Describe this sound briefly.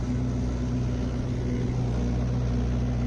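Mahindra 575 DI XP Plus tractor's four-cylinder diesel engine running steadily at about 2000 rpm under the load of a spring-tine cultivator in fourth low gear, the load pulling it down by about 200 rpm as the new tractor is run in.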